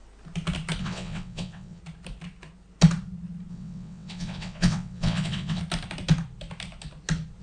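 Typing on a computer keyboard: a quick, irregular run of key clicks, with one louder click about three seconds in.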